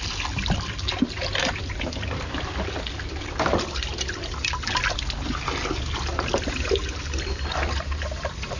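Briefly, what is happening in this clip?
Running water trickling and splashing as glass fish containers are filled and rinsed.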